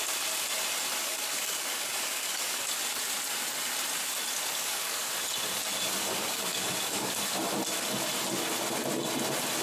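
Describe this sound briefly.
Steady rain hiss with scattered drips.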